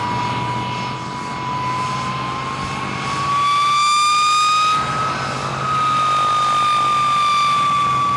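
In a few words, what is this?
jet engine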